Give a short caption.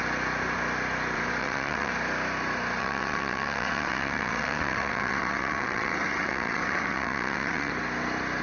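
2000 John Deere 724D two-stage snowblower's engine running steadily.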